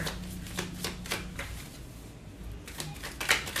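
A tarot deck being shuffled by hand: a run of quick papery card rustles, a short lull a little past the middle, then more rustles.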